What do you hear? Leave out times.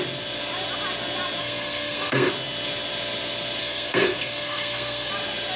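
Machete chopping grilled chicken on a wooden stump chopping block.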